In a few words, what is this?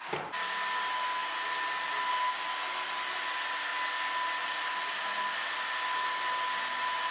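CNC router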